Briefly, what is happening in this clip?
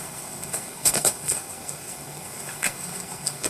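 Knitting needles clicking faintly and irregularly as stitches are worked, a handful of short ticks over near silence.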